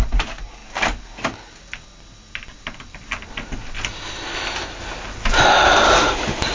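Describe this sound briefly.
Handling noise on a helmet-mounted mini camera's microphone as its wearer walks.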